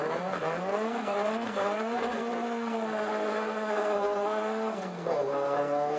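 Nissan Silvia S14's turbocharged four-cylinder engine heard from inside the cabin while drifting. The revs rise and fall, drop low about five seconds in, and climb again near seven seconds.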